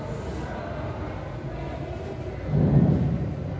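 Steady low rumbling background noise, with a brief, louder low swell about two and a half seconds in.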